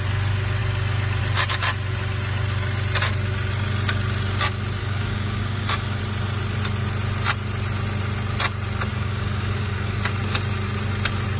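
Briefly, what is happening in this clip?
Car engine idling steadily.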